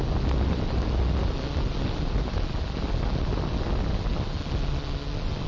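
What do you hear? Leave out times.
Drone flying overhead, its propellers and motors running with a steady low hum under heavy wind buffeting on its own microphone.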